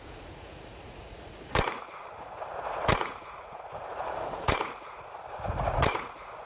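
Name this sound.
pistol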